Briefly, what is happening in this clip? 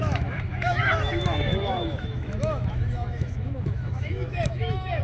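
Overlapping shouts and calls of players and spectators across a soccer pitch, no single voice clear, over a steady low rumble.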